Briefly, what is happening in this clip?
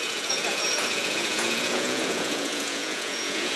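Small motorcycle running along a town street while carrying its riders, with the noise of surrounding motorbike and scooter traffic.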